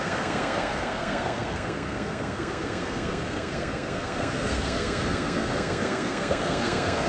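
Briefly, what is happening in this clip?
Sea surf washing onto a beach.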